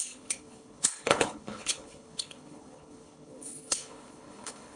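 A lighter being handled to burn the cord ends: a run of sharp plastic clicks and taps, busiest a little over a second in. About four seconds in comes a short hiss that ends in a sharp click.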